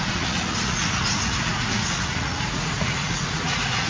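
Steady low rumble with an even hiss throughout: outdoor background noise.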